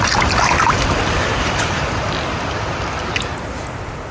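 Shallow mountain stream trickling over a rocky bed, with a few small splashes and drips in the first second. The water noise then fades down steadily.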